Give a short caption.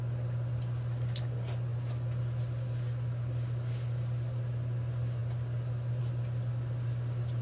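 A steady low hum runs unchanged throughout, with a few faint clicks and small handling noises over it.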